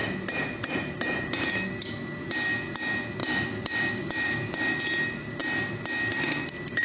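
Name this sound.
hammer and anvil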